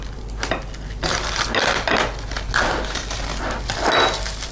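Raw chicken pieces handled in a bowl, giving soft rustling and light knocks. About three and a half seconds in, a small glass bowl of ginger-garlic paste gives a single short, ringing clink against the dish.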